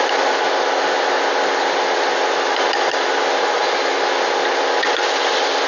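Hex key working the socket-head cap screws that clamp the tool holder on a tool grinder: short sharp metal clicks in small groups, at the start, about two and a half seconds in, about four and a half seconds in and once near the end. A steady hum runs underneath.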